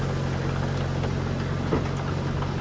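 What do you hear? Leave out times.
Small Komatsu crawler bulldozer's diesel engine running steadily as the dozer works, its note shifting a few times.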